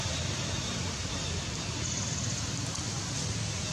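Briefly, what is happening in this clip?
Steady outdoor background noise: an even low rumble with a hiss over it, and no distinct calls or events.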